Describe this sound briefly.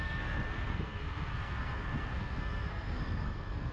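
Steady low rumble of vehicle noise.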